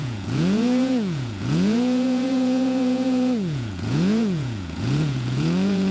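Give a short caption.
Saito FA-90R3 three-cylinder four-stroke radial model aircraft engine and propeller, running on E85 pump fuel with no nitro, being revved: about six quick throttle blips up and down.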